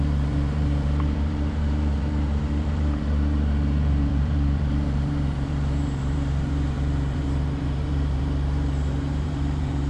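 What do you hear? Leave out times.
Excavator's diesel engine running steadily.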